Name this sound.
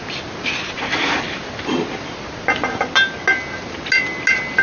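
adjustable wrench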